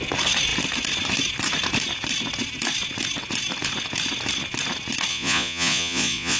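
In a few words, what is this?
toy train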